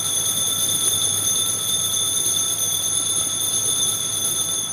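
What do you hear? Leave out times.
Altar bells rung continuously at the elevation of the host during the consecration at Mass.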